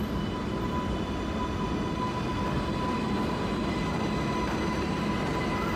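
A Kawasaki R142A subway train pulling out of the station. The propulsion whine, several tones at once, finishes gliding upward just after the start and then holds steady over the rumble of the wheels on the rails, slowly growing louder.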